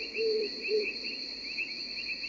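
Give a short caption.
Crickets chirring in a steady, continuous high trill, as night-forest ambience.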